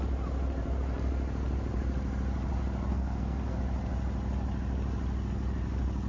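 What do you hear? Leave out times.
A boat's engine running steadily under way, a deep drone, with the rushing hiss of the wake churning alongside the hull.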